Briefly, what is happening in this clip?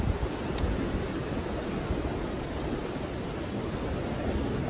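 River rapids: whitewater rushing over rocks and shallow ledges, a steady, even rushing noise.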